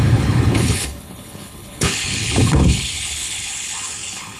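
Electric commuter train standing at a station platform: a low rumble, then a short hiss of air, then a click and a heavy thump about two and a half seconds in, typical of the train's pneumatic sliding doors closing.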